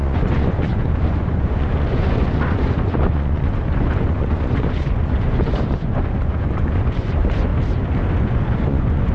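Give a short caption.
Loud, steady wind rumble on the microphone, with frequent knocks and rattles scattered through it, as from a camera moving fast over rough ground.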